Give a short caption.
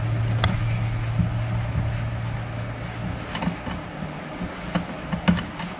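Light metallic clicks and scrapes from a screw-driven brake rivet tool held in a bench vise as it is worked by hand to push old rivets out of aircraft brake pads.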